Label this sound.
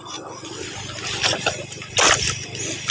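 cricket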